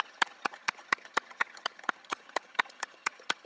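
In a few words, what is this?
clapping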